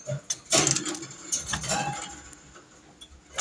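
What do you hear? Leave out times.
White-cheeked bulbul moving about a wire cage: irregular light taps and clicks of hopping between perches and gripping the bars.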